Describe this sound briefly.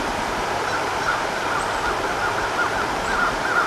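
Creek water rushing over a shallow riffle, a steady rush that grows gradually louder.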